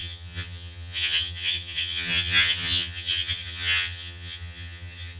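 Footsteps crunching in snow, an uneven run of short crunches.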